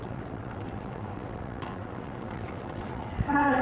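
A pause in a muezzin's amplified call to prayer, with only faint open-air background, then the voice starts the next long, drawn-out chanted phrase about three and a half seconds in.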